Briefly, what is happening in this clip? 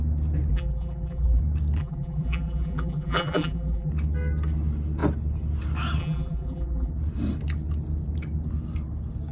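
Close-up mouth sounds of a person chewing a mouthful of rice and greens eaten by hand, with a few sharp clicks.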